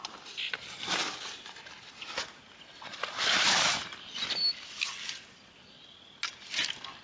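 Folding camp chair being pulled out of its fabric carry bag and opened: bursts of cloth rustling and sliding, the loudest about three seconds in, then a few sharp clicks from the chair's metal frame.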